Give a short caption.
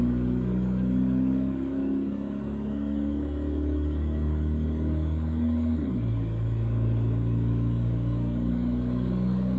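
Ford Escort's engine running on a chassis dynamometer, its pitch moving up and down in steps rather than one steady climb.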